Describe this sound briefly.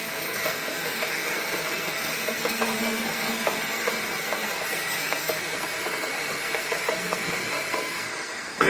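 Metal lathe running and turning down a small valve guide held in a four-jaw chuck, cutting its diameter down to size.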